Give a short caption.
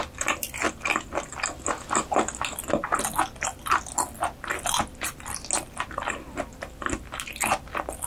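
Close-miked chewing of croaker.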